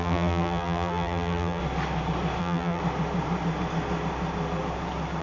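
Diesel railcar's engine running with a steady low drone.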